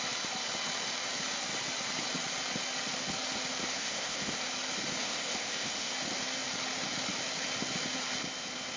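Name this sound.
tool post grinder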